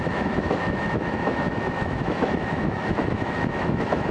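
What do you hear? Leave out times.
TH3501 diesel railcar running along the line, heard from inside the car: a steady running noise of engine and wheels.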